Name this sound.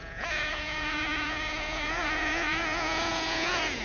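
nitro RC engine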